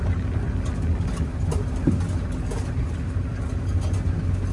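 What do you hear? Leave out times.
Open safari vehicle's engine running as it drives off-road through bush, with scattered knocks and rattles.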